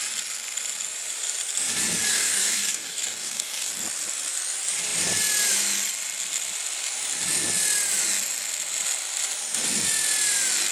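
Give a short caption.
Hand-held power drill boring holes through a plywood sheet, one after another. The motor runs at full speed through the wood.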